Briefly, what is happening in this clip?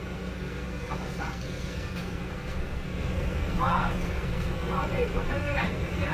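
On-board noise of a Volvo B5LH hybrid double-decker bus on the move.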